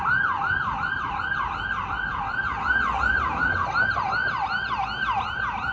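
Ambulance siren on its fast yelp setting, a rise-and-fall sweep repeating about three times a second, running steadily.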